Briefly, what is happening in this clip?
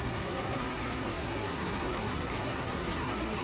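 Scania 124.420 tipper truck's 12-litre straight-six diesel engine idling steadily.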